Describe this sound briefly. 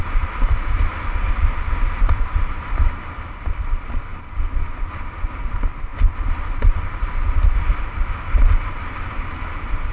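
Wind buffeting the microphone while a hardtail mountain bike rolls fast down a gravel dirt road, its tyres hissing over the gravel, with occasional sharp clicks from the bike and stones.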